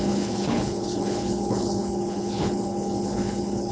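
Steady electrical hum in a quiet room, with a few faint knocks, the clearest about a second in.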